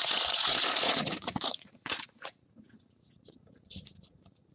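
Foil trading-card pack wrapper being torn open and crinkled for about two seconds, then stopping. After that come faint scattered clicks as the cards are handled.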